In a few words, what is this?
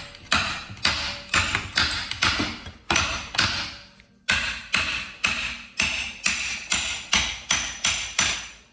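hammer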